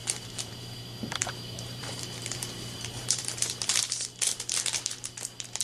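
Crinkling of a small clear plastic packet being handled and worked open between the fingers, sparse at first and busier from about halfway through, over a low steady hum.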